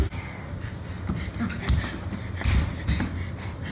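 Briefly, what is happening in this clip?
A crawling baby's bare hands slapping and patting a hardwood floor: irregular sharp slaps.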